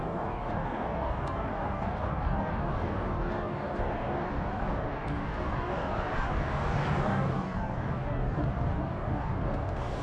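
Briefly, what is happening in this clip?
Steady wind and road noise on the microphone of a moving bicycle.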